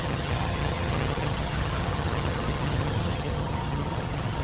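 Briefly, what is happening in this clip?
Idling diesel semi trucks and trailer refrigeration units among parked rigs: a steady low rumble with a faint hum over it.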